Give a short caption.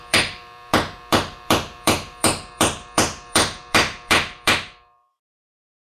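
Claw hammer striking the pin of a Gyford pin-drive concrete anchor in a concrete block wall.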